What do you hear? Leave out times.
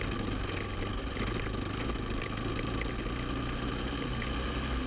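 Honda TRX450 ATV's single-cylinder four-stroke engine running steadily under way, with frequent clicks and knocks.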